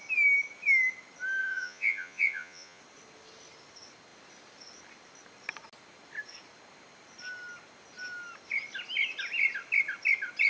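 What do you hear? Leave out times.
Campo troupial (corrupião, Icterus jamacaii) singing.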